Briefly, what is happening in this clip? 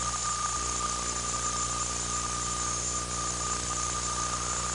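Steady electrical hum and a high-pitched whine over constant hiss, unchanging throughout, with a few brief dips: noise on an old videotape's audio track, with no sound of the game heard.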